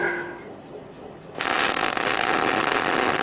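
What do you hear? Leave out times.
Metal-cutting bandsaw running through W1 steel round bar under coolant, a steady hum with a high squeal from the blade in the cut.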